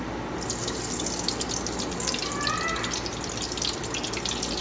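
Cooking oil poured from a bowl into a hot aluminium karahi on a gas burner, starting about half a second in, with a fine crackling sizzle as it meets the hot metal.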